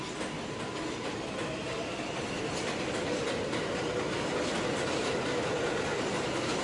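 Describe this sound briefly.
A 7-line subway train of R188 cars pulls out of an elevated station. Its propulsion motors whine, rising in pitch, over wheel and rail noise with clickety-clack that builds loud as the train gathers speed.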